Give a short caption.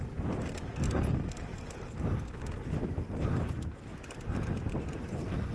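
Mountain bike (a Giant Reign) being ridden fast down a dirt trail: a constant low rumble of wind on the microphone and tyres on dirt, with the frame and drivetrain rattling and clattering over the bumps.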